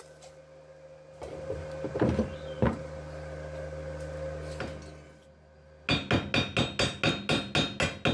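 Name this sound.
wire brush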